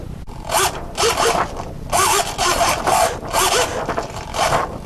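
Small RC hobby servos whirring in repeated short bursts as they drive the test airplane's control surfaces, the gear buzz rising and falling in pitch with each movement.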